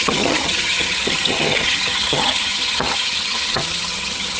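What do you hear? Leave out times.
Cubed spruce grouse breast sizzling as it drops into hot oil in a pot.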